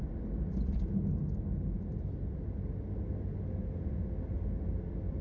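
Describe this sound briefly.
Steady road noise of a car driving at speed: low engine and tyre rumble with a faint steady hum, and a few brief thumps from the road.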